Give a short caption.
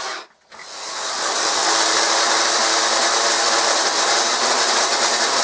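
Corded electric Dolmar chainsaw running and cutting into a wooden block, a steady motor and chain sound.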